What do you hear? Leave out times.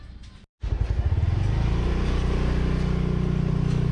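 Small motorcycle engine running under way, with a steady low note and road noise.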